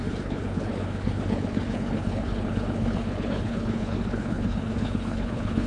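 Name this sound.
boat engine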